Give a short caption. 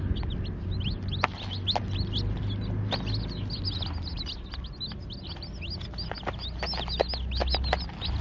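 Newly hatched Fayoumi chicks peeping: a dense, continuous stream of short, high, falling chirps, with a low rumble underneath.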